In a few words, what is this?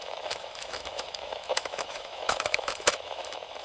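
radio static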